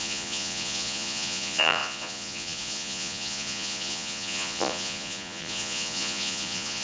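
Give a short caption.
Kitchen tap running into a sink while dishes are washed, with three clinks of dishes or utensils.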